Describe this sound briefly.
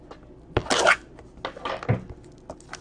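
A trading-card box and its wrapper being opened by hand: scattered crinkling, a couple of short tearing rasps.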